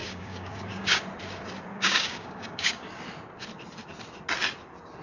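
Hands scooping and pressing a dry flour-and-breadcrumb coating onto raw chicken fillets in a pan: the crumbs rustle and scrape, with about four short, louder bursts.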